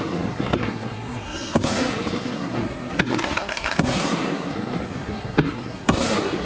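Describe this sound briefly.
Aerial firework shells bursting: a run of sharp bangs.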